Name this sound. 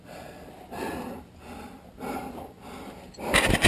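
breathing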